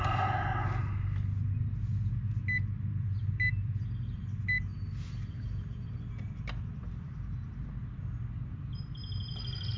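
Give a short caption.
Meter test leads clicking against the terminals of an air-conditioner condenser's start and run capacitors during a capacitance check, over a steady low hum.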